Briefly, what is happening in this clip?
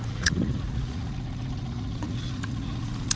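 A steady engine hum holding one low pitch throughout.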